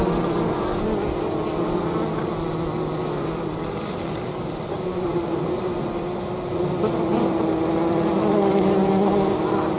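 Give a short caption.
Honey bees buzzing at a hive entrance: a steady hum of wingbeats.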